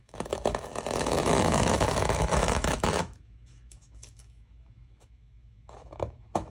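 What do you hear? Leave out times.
Painter's tape being peeled off watercolour paper.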